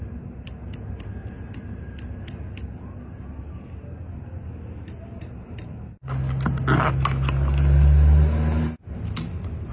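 Pieces of spot-welded steel razor blade clicking and scraping as they are handled and flexed: a dozen or so short, sharp metallic clicks over a steady hiss. After a cut, a louder low hum takes over for about three seconds.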